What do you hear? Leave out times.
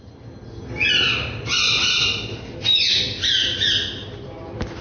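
Indian ringneck parakeets squawking.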